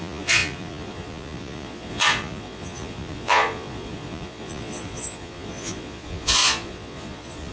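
Steel bolts, nuts and washers set down on a painted steel truck frame rail: four sharp metallic clinks a second or two apart, with a few lighter taps between them, over a steady low hum.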